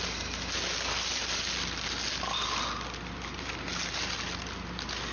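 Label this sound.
plastic bag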